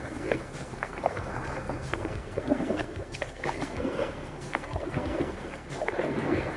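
Sea kayak under way, with paddle strokes splashing and water lapping against the hull in irregular splashes.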